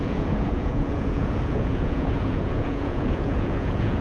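Wind buffeting the microphone and the sea rushing past a sailing catamaran's hulls, a loud, steady rumble, with a faint steady hum underneath.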